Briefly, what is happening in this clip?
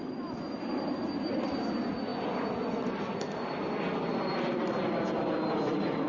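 Pickleball rally.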